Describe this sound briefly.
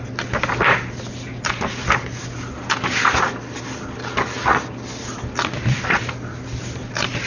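Pages of a thick hardcover comic book being turned one after another: the glossy paper swishes and rustles in short strokes.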